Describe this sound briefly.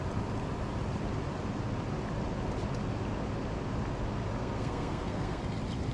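A boat's motor running steadily under way, with wind on the microphone.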